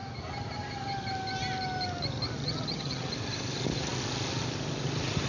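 Steady low outdoor background rumble with faint distant voices, and a single short knock about four seconds in.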